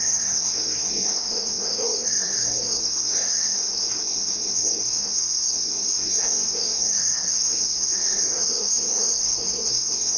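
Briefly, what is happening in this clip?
A chorus of insects keeping up a continuous, steady high-pitched drone.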